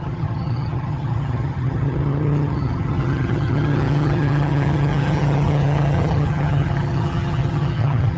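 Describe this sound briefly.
A low rumble that swells and fades.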